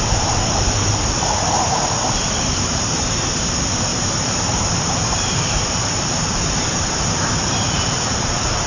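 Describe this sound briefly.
Steady high-pitched chorus of insects.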